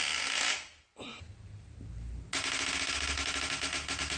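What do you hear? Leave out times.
Corded electric drill boring holes through a laminated board tabletop. It runs for a long stretch with a few quick stops and restarts, the motor pitch rising and falling as the bit bites.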